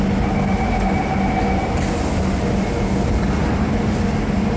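Siemens C651 train standing at the platform, its equipment humming steadily. A faint tone sounds for about a second, then a loud hiss of air runs for about a second and a half.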